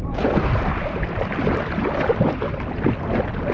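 Seawater splashing and churning close by, starting suddenly about half a second in and running on as an irregular spattering wash over a low rumble.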